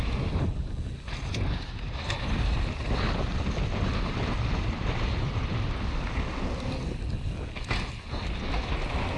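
Wind buffeting a helmet-mounted GoPro's microphone as a mountain bike rides fast down a dirt trail, a steady rushing rumble with tyre noise and a few sharp knocks from the bike over bumps.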